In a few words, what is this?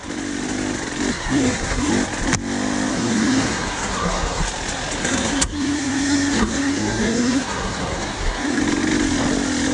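dirt bike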